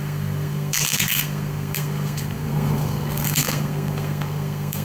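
A stiff adhesive paper cutout crinkling briefly about a second in as it is handled and pressed onto a small vinyl figure, followed by a few small clicks, over a steady low electrical hum.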